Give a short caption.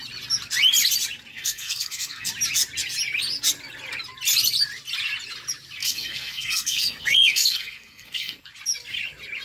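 A flock of budgerigars chattering and warbling without pause, a dense stream of quick chirps with short rising whistled notes mixed in.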